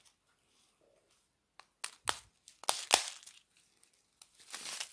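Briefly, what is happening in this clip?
A strip of small plastic zip bags of diamond-painting drills being handled and crinkled.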